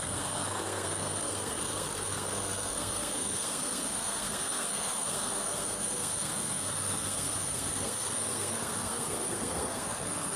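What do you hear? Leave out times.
AgustaWestland AW139 twin-turbine helicopter lifting off from a helipad and climbing overhead, its rotor noise steady under a constant high turbine whine.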